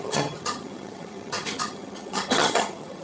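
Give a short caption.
Inside a moving passenger train's driver cab: a steady running hum, with clusters of sharp clicks and knocks from the wheels over the track.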